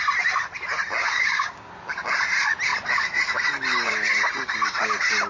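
A backyard poultry flock, geese among them, calling all at once in a dense, rapid chatter that dips briefly a little after one and a half seconds in. Low, falling goose calls come through in the last two seconds.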